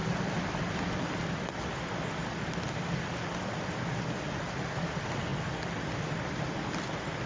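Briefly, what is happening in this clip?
Steady outdoor hiss of falling precipitation.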